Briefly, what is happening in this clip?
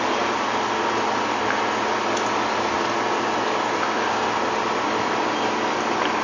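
Water trickling steadily down inside a PVC vertical hydroponic tower, kept flowing by its recirculating pump.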